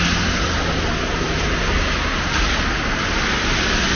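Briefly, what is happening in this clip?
City traffic on wet asphalt: a steady hiss of tyres on the wet road over a low engine rumble.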